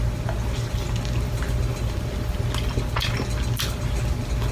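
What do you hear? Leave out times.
A person chewing and biting into fried buffalo chicken wings close to the microphone: quiet, scattered sharp mouth clicks and crunches, about eight in all. A low steady hum runs beneath.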